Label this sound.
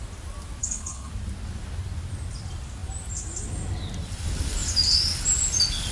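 cow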